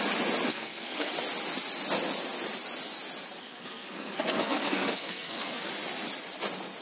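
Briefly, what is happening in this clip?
LC-ZX25 carton packing machine and its bottle conveyor running steadily.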